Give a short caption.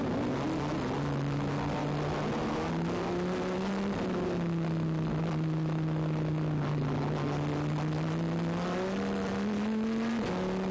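Dodge Viper ACR race car's V10 engine heard loud from on board at racing speed, its pitch climbing under acceleration, stepping down at gear changes and falling away under braking for corners, over and over.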